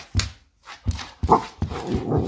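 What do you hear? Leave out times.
A pet ferret giving a string of short, rough vocal sounds in irregular bursts as it is handled and mouths at a hand.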